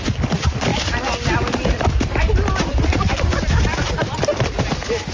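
Horses' hooves on a leaf-covered dirt trail, with irregular thuds and crunches as an excited bay horse jigs along behind.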